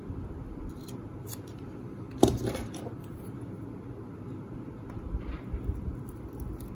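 Small handling sounds of a hobby knife and tweezers working at masking tape on a plastic model hull: faint scrapes and light clicks, with one sharp click about two seconds in, over a steady low room hum.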